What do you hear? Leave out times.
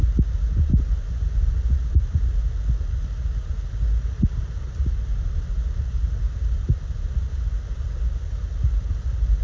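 Handling noise from a phone in a waterproof case: a steady low rumble with irregular soft clicks and creaks of the case.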